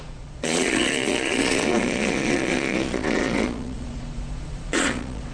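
A long rasping, wavering buzz lasting about two and a half seconds, then tailing off. A short sharp burst of noise comes near the end.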